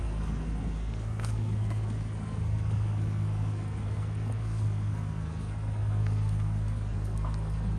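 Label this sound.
mechanical hum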